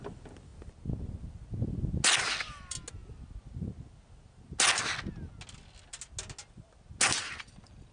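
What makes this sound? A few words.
rifle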